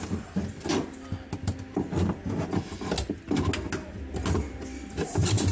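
Irregular plastic clicks, knocks and rattles of a refrigerator evaporator fan motor being worked by hand out of its plastic shroud, the loudest cluster coming shortly before the end.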